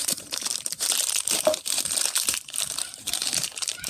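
Plastic blind-bag packet crinkling in the hands as it is pulled and torn open, in irregular crackles.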